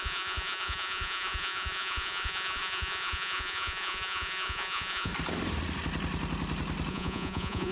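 Suzuki DR-Z400SM single-cylinder engine being cranked on its electric starter, turning over with an even pulse for several seconds while fuel is drawn through after fuel-system work, then catching about five and a half seconds in and running at idle through its Yoshimura exhaust.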